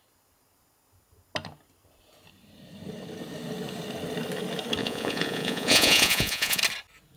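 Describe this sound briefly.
Toy ambulances being handled: many quick clicks and clinks of small plastic and die-cast parts.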